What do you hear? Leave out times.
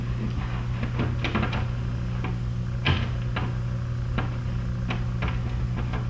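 Irregular clicks, clatters and knocks of hands and a screwdriver working on an opened cassette deck: wire clips and parts being pulled, the metal chassis being turned onto its side and set down. A steady low hum runs underneath.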